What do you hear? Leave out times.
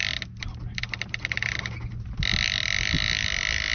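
Steady low drone of the sailboat's engine running, under a higher steady hiss, with stretches of fast clicking from the conventional fishing reel as a hooked fish is played.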